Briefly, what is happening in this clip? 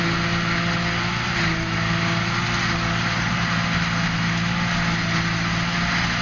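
New Holland TM155 tractor running steadily under load as it drives a JF trailed forage harvester picking up grass.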